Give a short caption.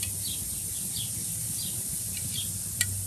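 Birds chirping.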